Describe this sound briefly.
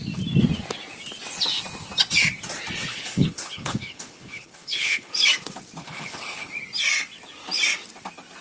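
A hen clucking now and then as it forages, with irregular rustling and scratching as it moves through weeds and grass.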